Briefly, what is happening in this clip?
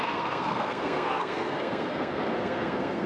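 BAE Hawk T1 jet trainers flying past in formation: steady, unbroken jet engine noise.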